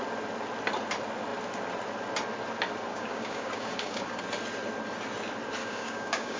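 Rice boiling in water in an aluminium pot while a wooden spatula stirs it: a steady bubbling with scattered light ticks and clicks at irregular intervals.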